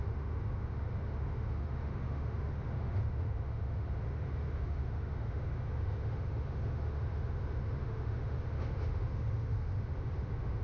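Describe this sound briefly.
Diesel railcar running under power as it gathers speed: a steady low engine drone.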